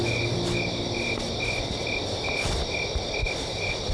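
Crickets chirping at night: a regular high chirp about two or three times a second over a steady, faint insect trill.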